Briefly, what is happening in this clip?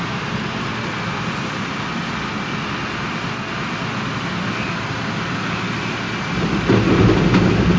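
Oxbo 9630 sweet corn harvester and the truck beside it running as corn is picked and unloaded.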